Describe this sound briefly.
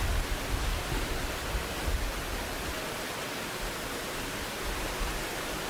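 A steady hiss of background noise with irregular low rumbles coming and going; no one speaks.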